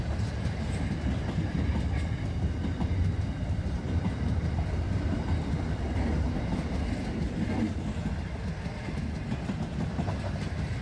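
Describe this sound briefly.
Container freight train passing close by: a steady rumble of the wagons, with the wheels clicking over the rail joints.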